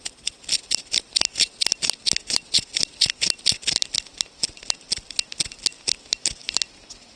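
Raindrops striking right at the microphone, landing on the camera or something just above it, as a fast, irregular run of sharp taps that stops about seven seconds in.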